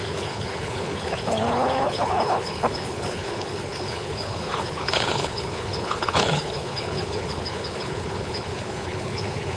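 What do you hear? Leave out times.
Chickens calling softly.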